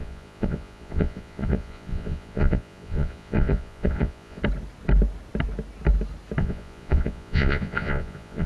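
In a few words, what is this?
footsteps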